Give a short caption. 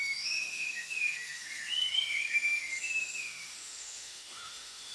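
Wild birds calling in bouts of short, quick chirping notes over a steady background hiss.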